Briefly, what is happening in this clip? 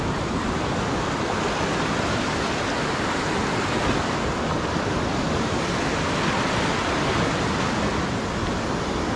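Sea surf washing on the shore, a steady rushing that swells and eases with the waves, with wind buffeting the microphone.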